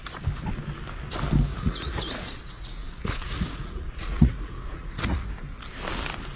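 Soft footsteps on grass and dirt, with faint bird chirps in the background.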